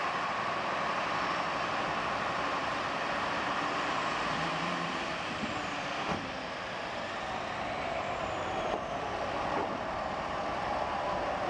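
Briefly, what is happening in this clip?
Porter diesel switcher locomotive's engine running steadily while shunting, with a few short clanks.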